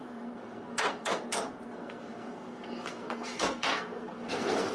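Sharp knocks and clatter of kitchen utensils and cookware: three quick knocks about a second in, four more around three to four seconds in, then a run of rattling near the end.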